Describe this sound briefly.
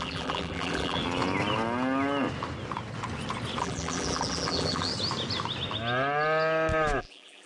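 Cattle mooing.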